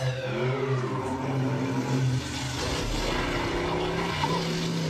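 Radio-controlled model car's motor revving as it drives, its pitch rising and falling.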